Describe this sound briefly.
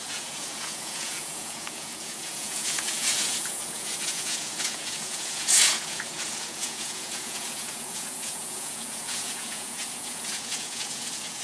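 Handheld pump-up garden sprayer misting liquid onto leafy greens: an uneven hiss of spray that comes and goes in spurts.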